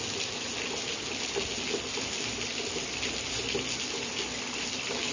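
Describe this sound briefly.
Steady rain falling, an even continuous hiss.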